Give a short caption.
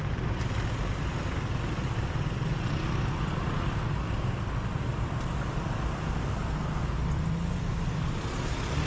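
Steady driving noise of a car on the road: a low engine and tyre hum.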